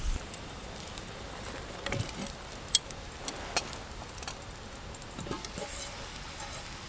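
A skillet of bacon, egg and hashbrowns sizzling with a steady hiss as its lid is lifted off with a pot lifter: a low bump at the start, then scattered light clicks and pops.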